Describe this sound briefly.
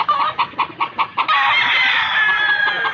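A yard full of gamecocks crowing one after another and clucking.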